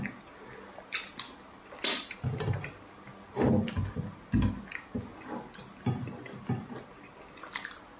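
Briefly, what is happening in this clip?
Close-up eating sounds: a person chewing and swallowing eba and soup eaten by hand, with a series of sharp wet smacks.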